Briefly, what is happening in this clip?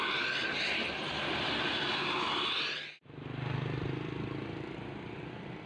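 Road traffic passing close by.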